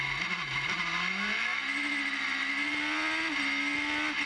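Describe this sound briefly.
Suzuki Hayabusa four-cylinder motorcycle engine of a rallycross crossbuggy at full race pace, heard from inside the cockpit. It revs up and down through the gears without a break.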